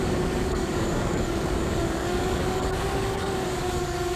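Brushless motors and propellers of a 180-size FPV racing quadcopter whining steadily in flight, recorded by its onboard camera. The whine wavers slightly in pitch with throttle, over a rushing noise.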